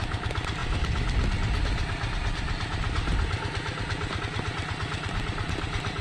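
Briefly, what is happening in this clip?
Two-wheel hand tractor's single-cylinder diesel engine running steadily while under way, a fast, even chugging.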